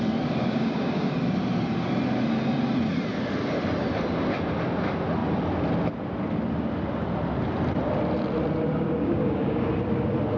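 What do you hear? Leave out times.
Super stock pulling tractor's turbocharged diesel engine running at low speed, loud and steady.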